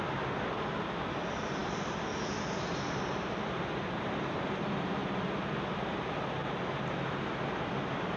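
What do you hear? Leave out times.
Steady background noise: an even hiss with a low hum underneath, unchanging throughout.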